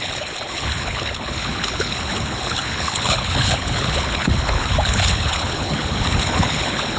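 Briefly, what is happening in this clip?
Wind buffeting the microphone and water rushing and splashing along a sailboat's hull under way, in uneven gusts, with a couple of brief sharp knocks.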